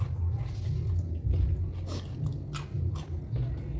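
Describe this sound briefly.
Close-miked chewing and biting of raw vegetables, with many sharp crunches and mouth clicks over the chewing.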